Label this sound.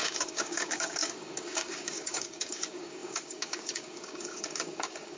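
plastic parts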